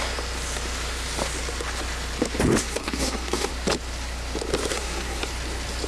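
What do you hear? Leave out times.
Toy train running around its oval track, a steady hissing whir from its small motor and wheels, broken by a few sharp knocks.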